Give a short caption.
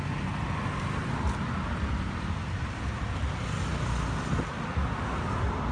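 Road traffic close by: a steady engine rumble with several vehicles passing.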